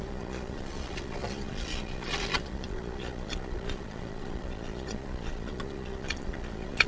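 Steady hum of a parked car's idling engine, heard from inside the cabin, with a few faint clicks from chewing and sipping through a straw.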